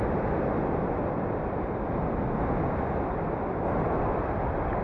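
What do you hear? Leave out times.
Ocean surf washing and breaking around a camera held down in the waves, with wind buffeting the microphone.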